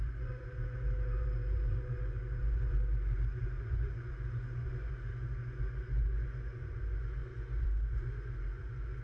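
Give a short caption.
Electric light rail train running along the track: a steady heavy low rumble.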